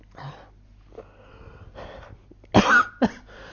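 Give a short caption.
A man ill with palytoxin poisoning symptoms breathing heavily.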